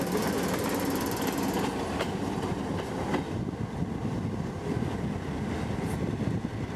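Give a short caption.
EMD G22 diesel-electric locomotive running slowly while shunting, its engine throbbing steadily and its wheels clicking over the rail joints and points, getting louder as it comes closer.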